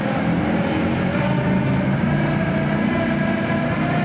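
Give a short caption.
Tracked armoured infantry fighting vehicle driving, its engine running steadily under load with the pitch shifting up and down.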